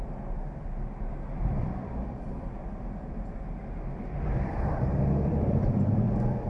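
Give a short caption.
Cabin sound of a moving 1969 Ford Aero Willys: its inline-six engine and tyre/road noise run steadily, with a few light clicks.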